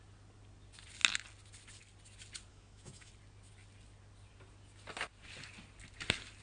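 Salt sprinkled from a plastic measuring spoon onto a tray of raw pond smelt (wakasagi), then hands gently rubbing the wet salted fish to scrub off dirt and slime: soft squishing and rustling with several sharp clicks, the loudest about a second in.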